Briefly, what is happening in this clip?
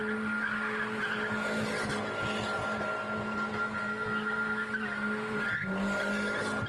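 Car tyres squealing in a long, unbroken screech over the running engine as a car spins doughnuts, throwing up tyre smoke.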